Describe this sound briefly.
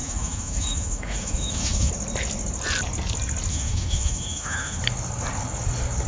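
Outdoor rural ambience: a steady high-pitched drone of crickets and other insects, with short scattered bird calls.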